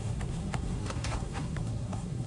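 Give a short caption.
Light, irregular ticks and taps of a paintbrush working on a canvas and palette, over a steady low room hum.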